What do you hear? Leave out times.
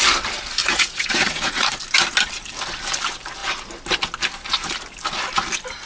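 Water trickling and sloshing in the wet muck of a flooded privy pit as bottles are worked out of it, broken by a few sharp clicks.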